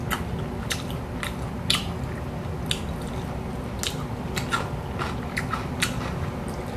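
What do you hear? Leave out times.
Close-up eating sounds of cold kimchi noodle soup.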